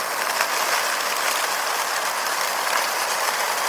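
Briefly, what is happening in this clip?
Wings of a large flock of racing pigeons flapping and clapping as they burst out of a transport truck's crates at a release.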